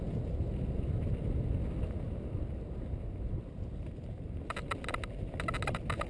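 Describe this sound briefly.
Mountain bike riding over a rocky, leaf-covered dirt trail: a steady rough rumble from the tyres.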